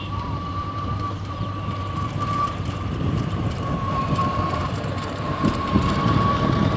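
Approaching diesel train hauled by a GM-EMD GT18LA locomotive, its rumble growing steadily louder. A thin, steady high whine runs throughout.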